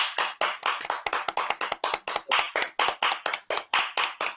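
Several people clapping over a video call: quick, sharp, separate claps coming through the call audio, about seven a second.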